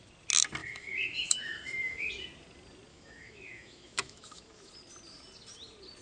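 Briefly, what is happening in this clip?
Shakespeare Agility FD spinning reel being handled: a quick run of sharp plastic-and-metal clicks, some ringing briefly, as the spool and front drag knob are worked by hand. Later, birds chirp in the background.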